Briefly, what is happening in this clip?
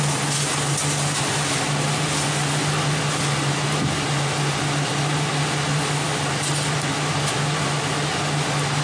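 Steady low hum and hiss of room noise from the played-back interview-room recording, like a ventilation fan, with a few faint clicks and knocks now and then.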